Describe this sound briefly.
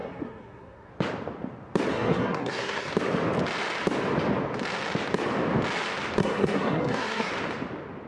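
Fireworks display.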